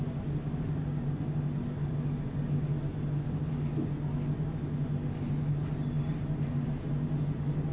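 Room tone: a steady low hum that holds at one level throughout, with no speech.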